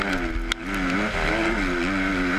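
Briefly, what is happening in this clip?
Youth motocross bike's engine heard from on board, revving up and falling back again and again as the rider shifts and rolls off for corners.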